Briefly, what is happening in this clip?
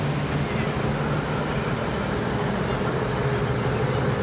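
V/Line VLocity diesel multiple-unit train drawing into the station and passing close beneath, its underfloor diesel engines giving a steady low drone.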